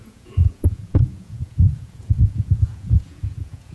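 Microphone handling noise: irregular low thumps, with two sharp knocks about a second in, as a close microphone is carried and handled by someone walking away.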